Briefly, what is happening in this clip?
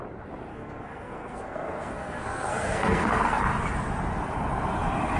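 Road traffic on a city street: cars passing one after another, the noise swelling and fading as each goes by.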